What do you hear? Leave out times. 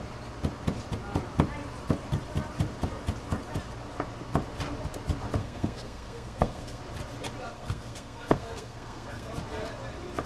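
Knife chopping raw stingray meat on a plastic cutting board.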